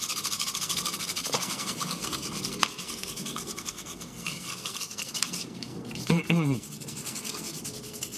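Toothbrush bristles scrubbing fast and steadily over an acetone-smoothed PLA 3D print, brushing off the white residue left by the acetone. About six and a half seconds in comes a brief pitched sound that bends in pitch, louder than the brushing.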